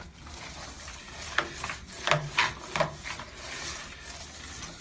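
Trowel-like smoothing tool scraping across wet paint on a door, several quick short strokes in a cluster about a second and a half to three seconds in, blending out the criss-cross brushed pearl glaze.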